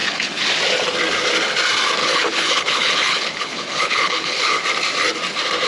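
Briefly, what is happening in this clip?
Paper towel rubbing and scrunching against metal as grease is wiped out of a solid-axle swivel housing.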